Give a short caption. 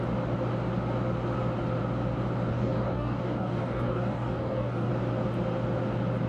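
Cabin noise of a 500 series Shinkansen running through a tunnel: a steady rushing rumble with a constant hum underneath.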